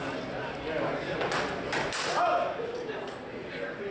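Steel longswords striking in a sparring exchange: a few sharp strikes about one and a half to two seconds in, followed by a short shout, with voices around.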